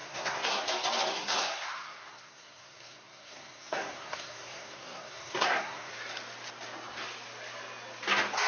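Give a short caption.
Metal cooking tools scraping and knocking on a hotteok griddle in several short bursts.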